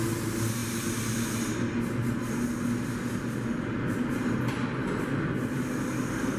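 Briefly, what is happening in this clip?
1930s R1-9 subway cars running along a station platform.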